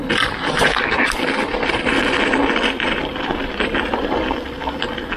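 Electric mountain bike tyres rolling over ice-glazed gravel, crunching and crackling, with scattered sharp clicks and rattles from the bike over a faint steady hum.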